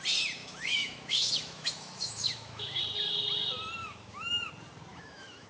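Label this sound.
monkey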